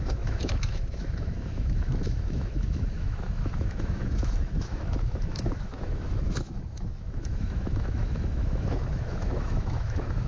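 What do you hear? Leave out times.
Mountain bike descending a dirt trail at speed, with heavy wind buffeting on the camera's microphone over tyre noise and frequent small clicks and rattles from the bike.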